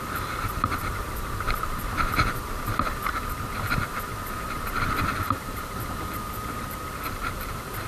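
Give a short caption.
A small electric stand-up scooter (a Zappy) rides along with a thin, steady motor whine.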